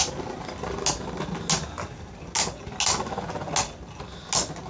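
Beyblade Burst spinning tops, Rage Longinus and Fafnir, colliding as they spin in a plastic stadium: about eight sharp clicks of the tops striking each other, irregularly spaced, roughly one every half second to a second.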